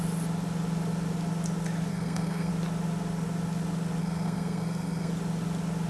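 A steady low hum, with a few faint clicks near the end.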